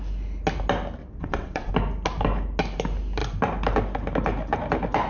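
A muddler knocking and scraping irregularly in a container as it mashes and mixes the cocktail base of strawberry paste, vodka and syrup.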